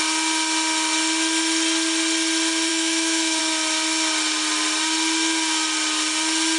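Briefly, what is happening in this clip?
DeWalt DWE7492 table saw running up to a steady high whine after a few scraping and knocking handling noises.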